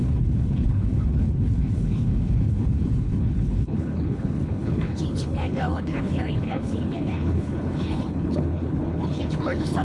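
Loud, low rumble inside a jet airliner's cabin, typical of the takeoff roll. It cuts off abruptly about three and a half seconds in to a steadier, quieter engine hum in the cabin, with children's voices over it.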